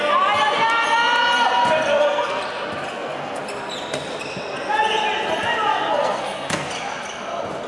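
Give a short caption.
A handball bouncing and thudding on the sports-hall floor during play, echoing in a large hall.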